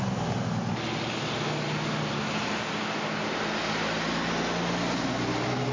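Loud, steady low mechanical drone under a rushing noise, its pitch wavering slightly.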